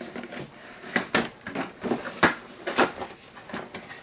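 Cardboard toy box being opened by hand: the packaging rustles, with irregular sharp clicks and snaps as the flaps are pulled.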